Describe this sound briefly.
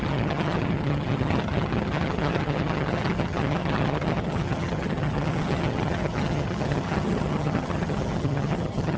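Multirotor drone's propellers and motors humming steadily, with wind from the rotors buffeting the microphone.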